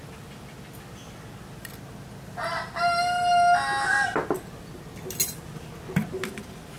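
A rooster crowing once, about three seconds in: a call of nearly two seconds, held on one note and then dropping. A few faint clicks and knocks follow.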